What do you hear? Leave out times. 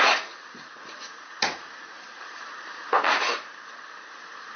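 Metal bench scraper knocking and scraping on a kitchen countertop as it cuts pizza dough into pieces: a dozen or so sharp knocks and short scrapes at irregular intervals.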